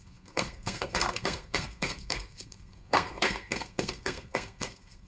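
A deck of oracle cards being shuffled by hand, overhand: a quick, irregular run of soft card clicks and slaps, with a couple of louder slaps about two-thirds of the way through.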